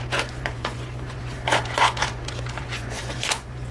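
Plastic blister packaging and its cardboard backing card being handled and pulled apart: irregular crinkles and clicks, loudest about two seconds in and again about three and a half seconds in.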